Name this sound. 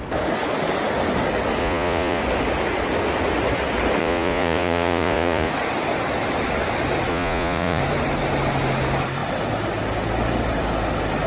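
waterfall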